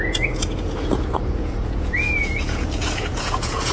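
A bird calling twice in the woods: short whistled notes that rise in pitch, one right at the start and one about two seconds in. Faint rustling of dry leaf litter follows as the dog runs across it.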